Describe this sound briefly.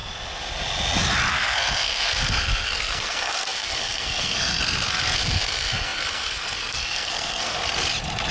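Tamiya M-05L Suzuki Swift Sport electric RC car driving on asphalt: a motor whine and tyre rush that swell and fade again and again as the car passes close by.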